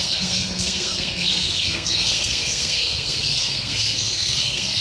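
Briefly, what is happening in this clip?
A large flock of birds roosting in a tree, all calling at once in a dense, unbroken chatter of chirps and squeals.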